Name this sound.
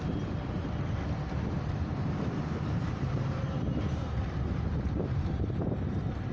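vehicle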